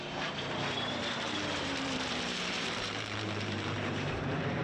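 An F-16C fighter jet and a P-51D Mustang flying past together overhead: a loud jet roar with a high whine, the pitch sliding down as they pass.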